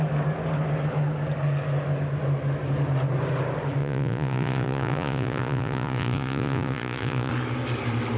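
Formation of Spitfires and Hurricanes flying past, their Rolls-Royce Merlin V12 piston engines making a loud, deep drone whose pitch falls slowly as they pass.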